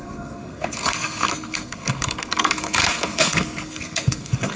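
Clear plastic blister packaging being handled and pulled apart: irregular crinkling and sharp clicks that start about a second in, the loudest near the middle.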